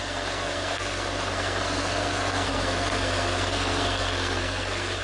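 Hymer motorhome's engine and tyres as it drives toward and past, getting louder to about three and a half seconds in and then fading away.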